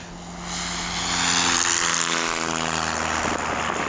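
A light propeller aircraft's engine running steadily, growing louder over the first second or so as it comes closer.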